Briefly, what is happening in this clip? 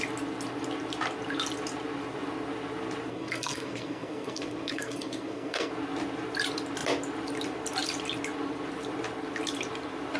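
Water splashing and dripping in short irregular spurts as a kitten's wet fur is worked by hand in a bath basin, over a steady low hum.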